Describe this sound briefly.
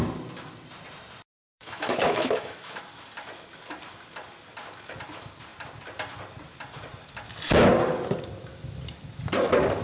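Sealed cardboard milk cartons bursting on the embers of a wood stove fire: a series of loud, sharp bangs.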